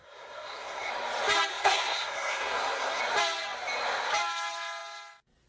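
A passing train: a steady rumble with several horn blasts, the last one long, cutting off suddenly about five seconds in.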